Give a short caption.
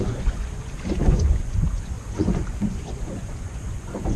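Wind buffeting the microphone in uneven gusts, with small waves lapping against the hull of a bass boat drifting on choppy water.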